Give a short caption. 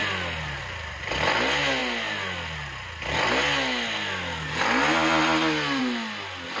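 Hero Xtreme 160R motorcycle's single-cylinder engine being revved in neutral with throttle blips.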